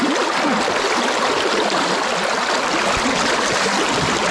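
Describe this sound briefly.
Steady rush of water over a shallow, rocky creek riffle.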